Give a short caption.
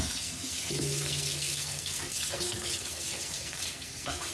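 Tap water running steadily into a kitchen sink during dishwashing, with a few sharp clinks and knocks of dishes.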